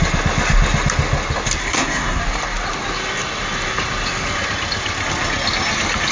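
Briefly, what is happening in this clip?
Royal Enfield Classic 350's single-cylinder engine idling with an even low thump.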